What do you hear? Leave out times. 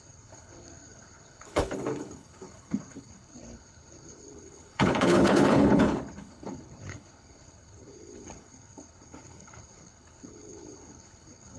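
Insects chirring steadily in two constant high tones.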